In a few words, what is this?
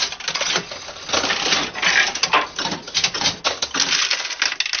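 coins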